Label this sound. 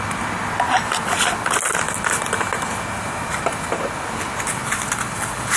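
handling noise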